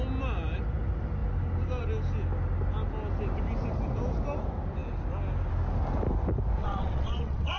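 Steady low rumble of road and engine noise inside a moving pickup truck's cab, with indistinct voices faintly underneath.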